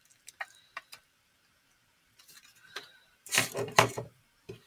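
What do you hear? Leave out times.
Clear stamps being handled on their plastic backing sheet.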